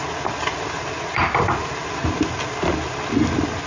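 Wooden spatula pushing shredded carrots off a ceramic plate into a pan, giving irregular clatters and knocks of wood and crockery. The loudest comes about one and a half seconds in, followed by a quick cluster and a few softer taps.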